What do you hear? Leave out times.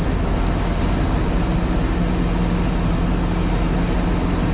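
Steady drone of a vehicle driving along a road: engine hum with a few low tones that drift slightly in pitch, over a constant rush of tyre and road noise.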